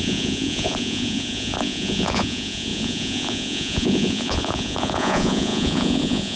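Soldering iron tip working against the starter solenoid terminal of a Yanmar 4JH diesel, giving scattered light clicks and scrapes, with a brief crackle about one and a half seconds in and a cluster of clicks past the middle, over a steady low hum and hiss.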